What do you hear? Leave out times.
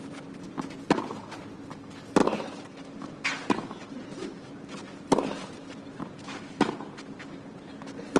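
A long baseline rally on clay.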